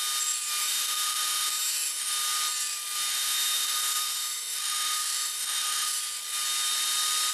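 Table saw running with a steady high whine while its blade cuts into a stick of oak in repeated passes, the cutting noise easing and swelling every second or so.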